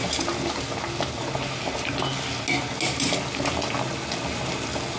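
Bottle gourd pieces boiling in jaggery syrup in a metal pot, bubbling steadily as a steel ladle stirs them. The ladle clinks against the pot several times, the sharpest two clinks about two and a half seconds in.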